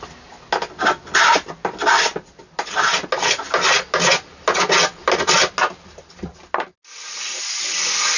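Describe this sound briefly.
Oak being sanded by hand with a sanding block.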